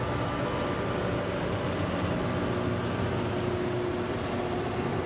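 Loram rail grinder train rolling past at close range, its diesel power units running in a loud, steady drone with several humming tones.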